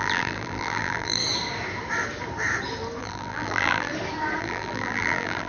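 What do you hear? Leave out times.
Macaws squawking.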